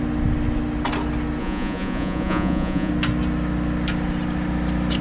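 Party fishing boat's engine running steadily with a low hum, with a few light knocks on deck.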